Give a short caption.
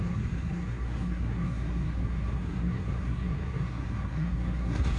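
Inside a TTC Toronto Rocket subway car coming to a stop in a station: a steady low rumble with a faint steady motor whine.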